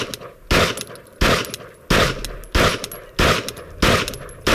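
Glock 18 machine pistol fired in semi-automatic mode: eight single 9mm pistol shots at an even pace, about one every two-thirds of a second.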